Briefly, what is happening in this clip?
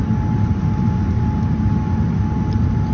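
Steady drone of a Boeing 787 Dreamliner heard inside the cabin: deep engine and airflow noise with a faint high whine held at one pitch throughout.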